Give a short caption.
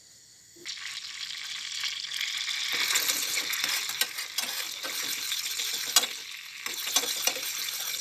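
Butter sizzling as it melts and heats toward browning in a small stainless steel saucepan, stirred with a metal spoon that clicks and scrapes against the pan.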